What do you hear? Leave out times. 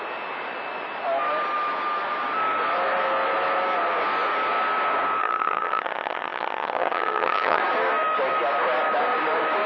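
CB radio receiving long-distance skip on channel 28: steady static, a thin whistling tone that runs through most of it with small jumps in pitch and a few breaks, and faint unintelligible voices under the noise.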